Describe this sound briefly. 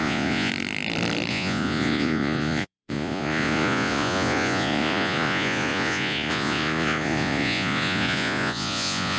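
Motocross dirt bike engines revving hard as the bikes race through the dirt-track corners, the pitch rising and falling with the throttle.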